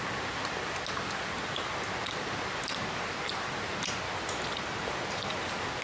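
A child eating with a small plastic fork: faint, irregular clicks and smacks of chewing and of the fork, about a dozen spread through, the loudest about three and a half seconds in.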